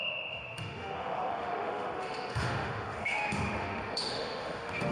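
Volleyball rally in an echoing sports hall: the ball is struck sharply a few times, about two and a half, three and a quarter and four seconds in, amid short high squeaks of shoes on the wooden floor and players' calls.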